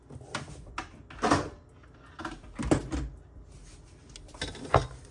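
Several separate knocks and clunks of kitchenware being handled and set down, the sharpest one near the end, as the mixing equipment is cleared away after beating the masa mixture.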